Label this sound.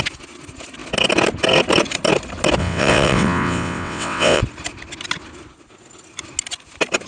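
hand tools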